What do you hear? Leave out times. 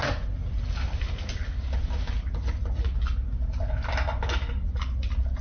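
A small glass jar of dog treats being handled and opened: scattered clinks, clicks and rattles of the lid and contents.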